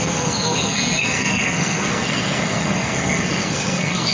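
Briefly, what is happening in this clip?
Birds calling.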